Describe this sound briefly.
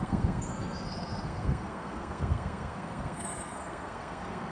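Gusty wind on the microphone.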